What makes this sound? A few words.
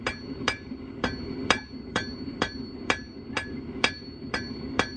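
hammer and anvil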